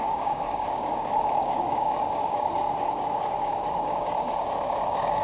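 Double-decker sightseeing bus standing at a stop with its engine idling: a steady, even hum.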